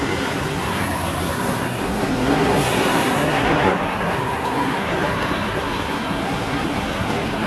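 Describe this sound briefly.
Road traffic: a city bus and passing vehicles running at a roadside bus stop.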